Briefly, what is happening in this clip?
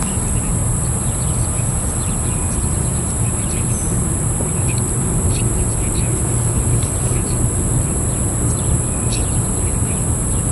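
Steady high-pitched insect chorus, an unbroken drone over a low steady rumble.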